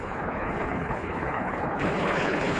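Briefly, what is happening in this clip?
Jet airliners landing: a steady, loud rush of engine noise.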